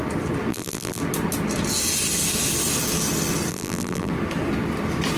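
Small toy excavator's spring motor: a quick run of ratchet-like clicks about half a second in, then a steady whir as the toy runs along the mat, fading out, with one more click near the end.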